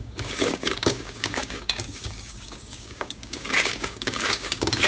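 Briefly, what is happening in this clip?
Thick orange slime being kneaded, squeezed and pulled apart by hand in a glass dish: dense crackling and squishing pops that come in waves.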